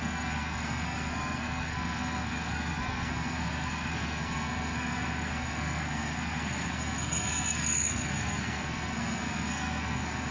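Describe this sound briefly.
JCB 205 tracked excavator's diesel engine running steadily as the machine loads itself onto a lowbed trailer.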